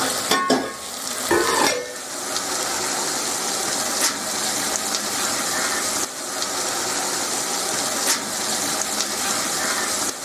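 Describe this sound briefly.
Cooked mutton tipped into a hot metal pan of fried onions and tomatoes and stirred with a metal spatula: steady sizzling, with the spatula scraping and clicking against the pan.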